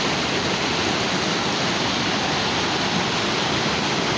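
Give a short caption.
A waterfall pouring off a rock overhang and splashing into a rocky stream: a steady rush of falling and churning white water.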